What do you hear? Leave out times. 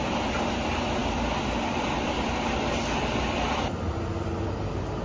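Heavy tractor unit's diesel engine running as it hauls a loaded low-loader, a steady low rumble.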